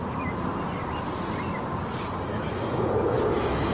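Steady outdoor background noise with no clear handling sounds, with a few faint high chirps in the first couple of seconds. A low rumble swells a little about three seconds in.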